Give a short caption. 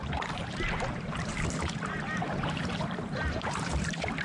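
Water splashing and dripping from a kayak paddle and lapping against the kayak's hull, with scattered small splashes and sharp knocks.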